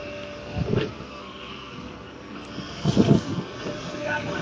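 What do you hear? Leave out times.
Komatsu PC130 hydraulic excavator's diesel engine running steadily as it digs and loads sand into a tipper truck.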